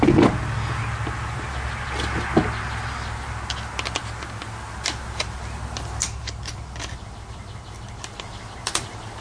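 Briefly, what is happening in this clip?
Hand-tool work on the engine: a flat screwdriver clicking and tapping against a metal hose clamp and the parts around it, scattered single clicks that thin out and grow fainter.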